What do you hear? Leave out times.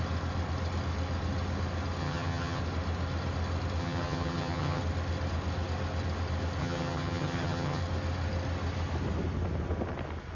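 Old farm tractor's engine running steadily at road speed, heard from the driver's seat: a loud, even low hum.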